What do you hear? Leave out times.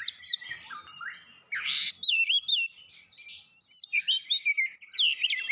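Oriental magpie-robin singing continuously: a rapid, varied stream of whistled and chirping phrases, with a couple of louder, sharper notes along the way.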